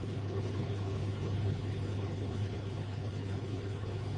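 Johnson & Starley J25-32 Mk3 warm-air heater running, giving off a steady low hum with a fainter higher drone over a wash of air noise.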